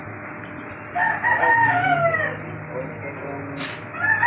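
A rooster crowing twice: a long crow about a second in, falling in pitch at its end, and a shorter crow near the end.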